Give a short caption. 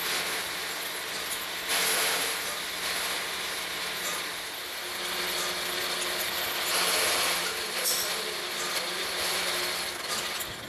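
Motor-driven vertical spindle machine running and cutting a stack of steel oil-filter end caps.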